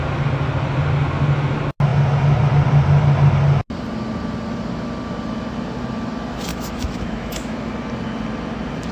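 A steady low electric hum, broken twice by abrupt cuts, gives way about three seconds in to quieter steady room noise with a faint thin whine. A few light clicks come near the end.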